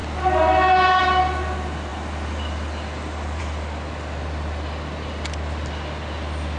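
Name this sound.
train horn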